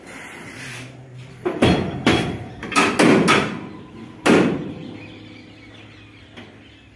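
A run of metallic bangs and clanks from the steel ladder and operator's platform of a Swaraj 8100 combine harvester as the operator climbs aboard and sits down. They bunch between about one and four seconds in, and the last is one of the loudest.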